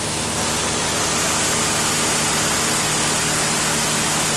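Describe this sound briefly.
Light aircraft's propeller engine running steadily, heard from inside the cockpit as a constant drone with loud rushing air noise.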